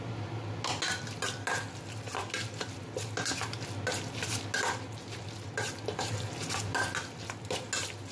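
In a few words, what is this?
spoon and bowl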